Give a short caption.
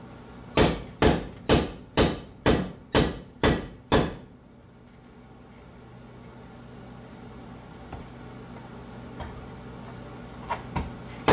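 Heavy sledgehammer striking a wooden wedge to drive it into the eye of a Plumb rafting axe's hickory handle, seating the wedge to lock the head tight.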